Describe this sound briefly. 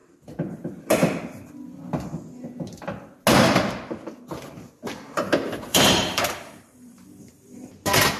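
Irregular knocks, clicks and thuds of hands and a pry tool working the plastic inner trim of a Volkswagen Passat B5 tailgate, with a few louder clunks among the lighter rattles.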